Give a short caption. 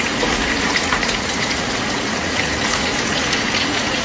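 Chicken pieces, onions and garlic frying in hot oil in a nonstick wok, with a steady sizzle as they are sautéed and stirred.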